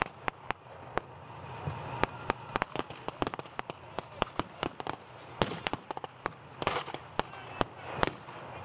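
Scattered blank small-arms gunfire: sharp single shots, a few a second at uneven intervals, some in quick pairs and runs.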